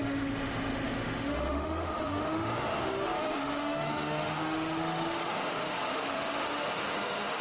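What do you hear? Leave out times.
Hyundai Veloster Turbo's turbocharged 1.6-litre four-cylinder engine making a dyno pull.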